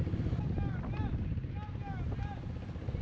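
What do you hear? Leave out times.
ATV and truck engines running and revving in a mud pit.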